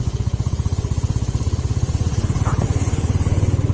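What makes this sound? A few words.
motorcycle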